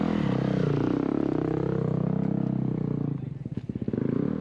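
Dirt bike engine revving up and down, its pitch rising and falling, then dropping about three and a half seconds in to a slow, pulsing low-rev run.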